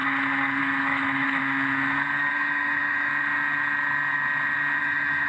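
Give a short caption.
Brushless electric motor and propeller of a Skywalker 1680 FPV plane, recorded in flight by the onboard camera: a steady whining hum.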